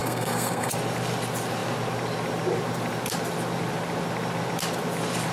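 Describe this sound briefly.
Small paper snips clipping little V-notches into the edge of a cardstock strip.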